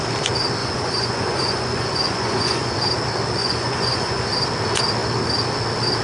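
Crickets chirping steadily, a high-pitched pulsing trill at about two chirps a second. Two sharp clicks break in, about half a second in and again near five seconds.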